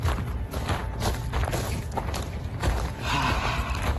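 Footsteps on wood-chip mulch: a handful of uneven steps.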